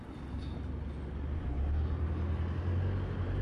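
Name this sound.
train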